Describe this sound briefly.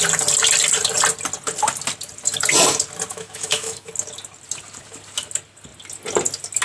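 Kitchen tap running into a sink while a bunch of leafy greens is rinsed under it by hand.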